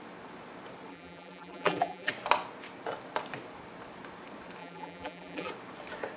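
Sharp clicks and taps from a small pad switch on a mixer's circuit board as its clipped outer casing is pried up to expose the contacts: a quick run of clicks about a second in, then a few lighter ones.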